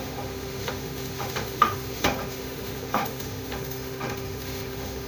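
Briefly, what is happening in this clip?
Wooden spatula stirring and scraping raisins around an aluminium kadai as they roast over low heat, with irregular clicks and scrapes against the pan over a faint steady hum and light sizzle.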